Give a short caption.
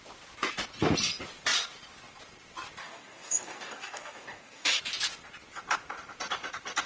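Wooden bandsaw parts being handled and knocked as the saw is taken apart: a series of clunks, scrapes and rattles.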